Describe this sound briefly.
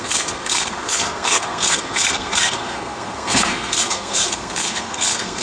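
Socket ratchet wrench with a 13 mm socket tightening bolts into a wall.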